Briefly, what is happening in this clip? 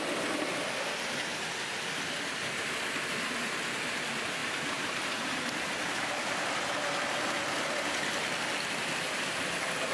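Several battery-powered Plarail toy Shinkansen trains running at once on plastic track: a steady whirring of their small geared motors mixed with the rattle of their wheels on the plastic rails and viaducts.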